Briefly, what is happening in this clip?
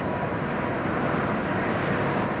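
Steady diesel drone of parked semi trucks idling, a dense even rumble with faint steady engine tones and no changes in speed.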